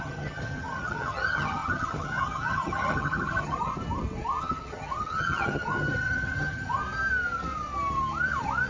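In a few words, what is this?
siren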